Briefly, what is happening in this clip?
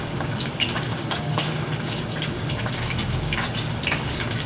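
Lumpia spring rolls deep-frying in hot oil in a pan: steady sizzling with many small pops and crackles throughout.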